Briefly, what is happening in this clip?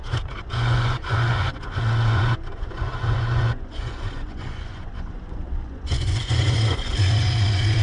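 A turning gouge cutting into a spinning River Sheoak (Casuarina) bowl blank on a wood lathe: a scraping cut through very hard, dense timber in repeated passes that stop and start, with the lathe's low hum underneath.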